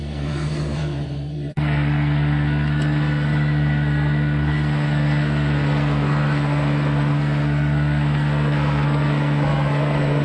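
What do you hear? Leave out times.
John Deere 755 compact tractor's three-cylinder diesel engine running under load while the tractor works the road with a rear implement.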